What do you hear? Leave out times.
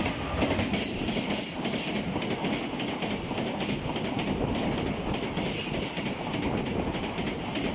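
Class 66 diesel freight locomotive and its wagons passing through, a steady rumble with repeated clicking of the wheels over the rail joints.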